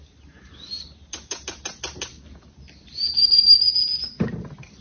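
Birds calling in the trees: a short rising whistle, then a quick run of about six sharp clicks, then a long high whistle held for over a second and another rising whistle near the end. A low thump comes about four and a half seconds in.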